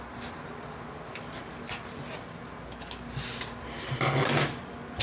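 Scissors cutting through the end of a zipper tape and fabric, heard as a few light, scattered snips and clicks, then a louder brief rustle of the cotton piece being handled on the cutting mat near the end.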